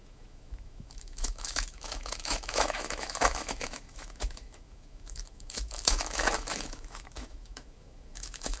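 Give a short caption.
Foil wrappers of football trading card packs crinkling and tearing as they are opened and handled by hand, in irregular spells of crackling with short pauses between.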